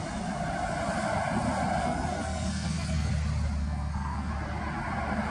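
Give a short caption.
Boeing 737 twin CFM56 jet engines at takeoff power during the takeoff roll and lift-off: a loud, steady jet noise with a deep rumble underneath.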